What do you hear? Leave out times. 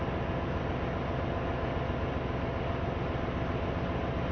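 Ship's engine-room machinery running with a loud, steady drone that carries a held hum.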